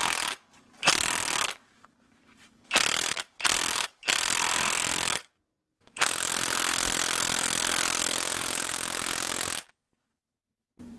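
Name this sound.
impact wrench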